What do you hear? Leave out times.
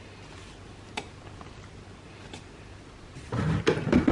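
Tea things being handled on a kitchen counter.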